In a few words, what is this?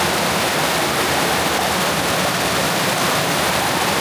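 waterfall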